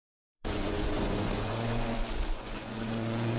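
Milwaukee M18 Fuel brushless cordless mower running with a steady hum, its blade cutting through tall dry weeds. It starts abruptly less than a second in, after silence.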